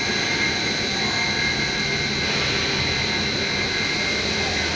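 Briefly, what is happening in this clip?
Hot foil slitter-rewinder running at speed, slitting foil into narrow strips and winding them onto cores: a steady mechanical whir with a high, unchanging tone on top.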